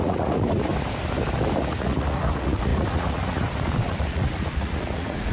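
Sea surf breaking and washing up a sandy beach, a continuous rushing wash with a louder surge about half a second in. Wind rumbles on the microphone underneath.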